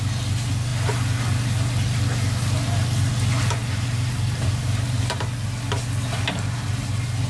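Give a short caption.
Dough balls deep-frying in hot oil, a steady sizzle with occasional sharp ticks and pops, over a steady low hum.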